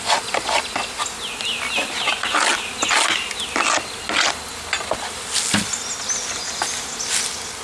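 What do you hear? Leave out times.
Honey bees of a freshly hived swarm buzzing steadily around the hive box.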